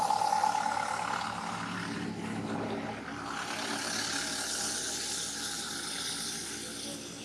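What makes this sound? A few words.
vehicle engine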